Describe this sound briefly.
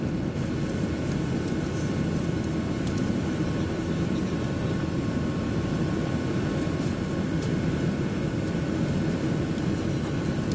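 Steady cabin noise of a Boeing 737 Next Generation airliner climbing after takeoff: its CFM56 turbofans and rushing air make an even low roar, with faint steady whining tones above it.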